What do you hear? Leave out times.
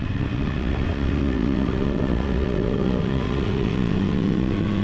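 Yamaha R1 motorcycle engine heard from an onboard camera, running at fairly steady revs with small changes in pitch.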